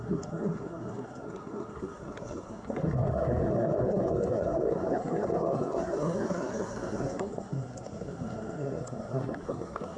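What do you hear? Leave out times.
Underwater sound through a camera housing.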